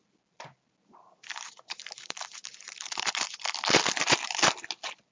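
Foil wrapper of a trading-card pack being torn open and crinkled by hand: a dense crackling that starts about a second in, grows louder, and stops a little before the end.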